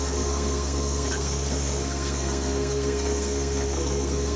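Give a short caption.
Jacobsen HR-5111 diesel mower engine running steadily while the machine is driven, with a steady whine over the low engine rumble.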